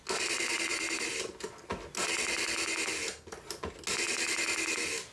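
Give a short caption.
Rotary-dial telephone: the handset lifts off with a few clicks.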